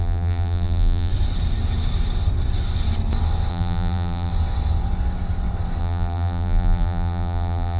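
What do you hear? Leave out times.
Wind buffeting the microphone throughout.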